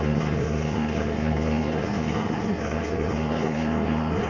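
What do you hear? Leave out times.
Verner Scarlett 9S nine-cylinder radial engine running on a ground test stand, its propeller turning.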